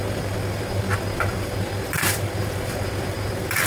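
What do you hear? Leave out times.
Kitchen knife cutting shallots on a plastic cutting board.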